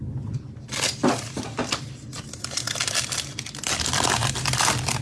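A foil trading-card pack being torn open by hand and crinkled, heard as a run of short crackly tearing sounds, loudest near the end, with some handling of the opened cardboard box.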